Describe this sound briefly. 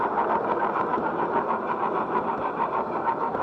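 LGB garden-scale model train running along its track, with a steady whirring rattle from its motor gearing and wheels.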